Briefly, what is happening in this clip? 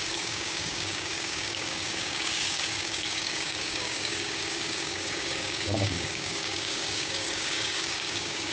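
Murrel (snakehead) fish steaks shallow-frying in hot oil on a tawa: a steady sizzle with small crackles and pops.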